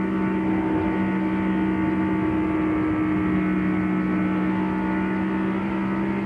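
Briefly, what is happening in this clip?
Stock-car V8 engines at racing speed.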